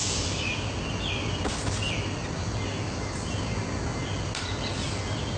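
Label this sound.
ambience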